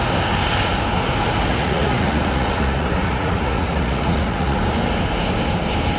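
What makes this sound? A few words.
jet engine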